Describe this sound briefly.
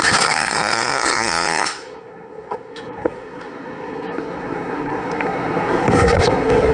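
MIG welder burning plug welds through drilled holes in steel flat bar.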